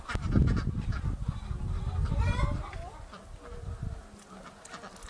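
Domestic ducks calling with honking quacks, over a loud low rumble during the first three seconds.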